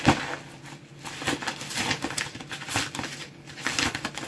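Padded bubble-wrap mailer crinkling and crackling in the hands as it is opened and rummaged through, with one light bump near the start.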